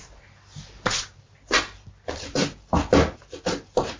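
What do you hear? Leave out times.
Hands rounding small balls of bread dough on a floured wooden worktop: faint rubbing in stretches, with scattered soft taps and knocks.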